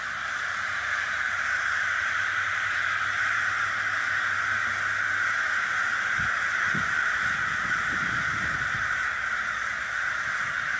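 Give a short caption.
A huge flock of crows cawing together: a steady din of countless overlapping caws.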